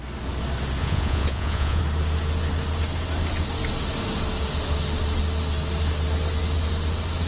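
Steady low engine and road rumble heard from inside a moving vehicle driving in traffic. A sharp click just after the start, after which the sound drops and builds back up over about a second.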